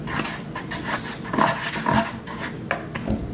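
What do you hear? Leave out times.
A plastic spoon scraping and clicking against a disposable bowl as a glue mixture is stirred, with many short irregular clicks and knocks.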